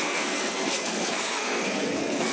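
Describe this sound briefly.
Multihead weigher running with frozen chicken legs: a steady, loud clatter and rattle of pieces in the stainless steel hoppers.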